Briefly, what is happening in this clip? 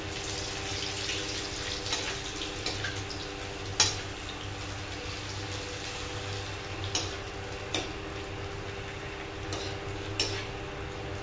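Rice papad pieces frying in hot oil in a kadhai, a steady sizzle.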